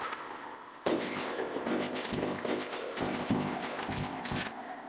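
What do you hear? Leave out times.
Aerial fireworks display: a rapid, almost unbroken run of bangs from bursting shells and launches.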